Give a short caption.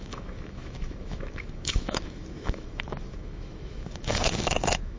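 Close-miked chewing of a mouthful of food, with small wet mouth clicks.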